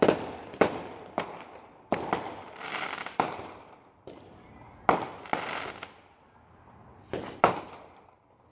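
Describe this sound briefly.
Aerial fireworks going off in quick succession: many sharp bangs, each ringing on briefly as it fades.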